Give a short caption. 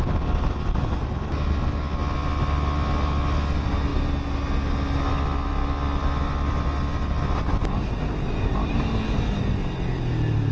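Motorcycle engine running at road speed, with heavy wind rumble on the handlebar camera's microphone.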